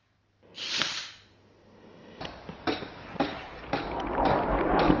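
A short swoosh about a second in, then construction-site sound: irregular sharp hammer blows and clanks on steel over a low rumble that grows louder near the end.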